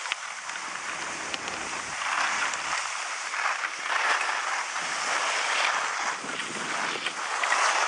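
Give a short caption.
Skis sliding and scraping over groomed snow, a rushing hiss that swells and fades with each turn, with wind buffeting the microphone.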